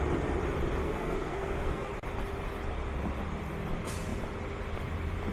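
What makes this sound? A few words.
heavy vehicle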